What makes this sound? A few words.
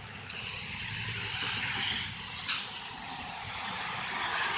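rain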